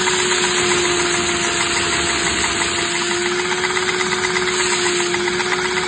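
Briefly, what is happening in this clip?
LEGO 6x6-piston vacuum engine running on a shop vac's suction: the vacuum's steady motor whine and rushing air, with a fast, even clatter from the engine spinning its big flywheel.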